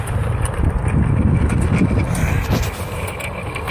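Wind buffeting the microphone of a phone carried on a moving bicycle: an uneven low rumble that eases a little after a sharp click about two and a half seconds in.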